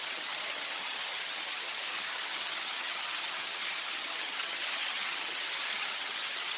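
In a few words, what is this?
running water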